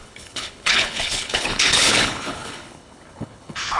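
Metal tools being handled by carpenters measuring a wall with a tape measure: a few light clicks, then louder clinks and clattering with rustling about one and two seconds in, dying away before a short hiss near the end.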